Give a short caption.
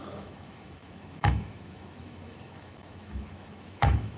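A handful of short, sharp clicks or taps over a faint steady hiss.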